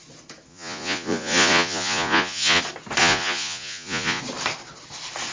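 A folded paper instruction sheet rustling and crinkling as it is unfolded and spread open: a string of crisp, irregular crackles that starts about half a second in and is loudest about two and a half seconds in.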